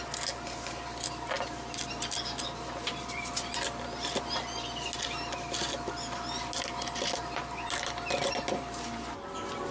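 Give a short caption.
Irregular small clicks and taps as metal washers and plastic star knobs are set onto bolts and tightened down on a wooden router base plate.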